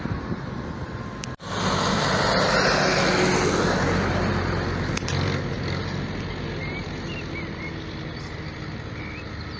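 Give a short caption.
Cars passing close on a narrow lane.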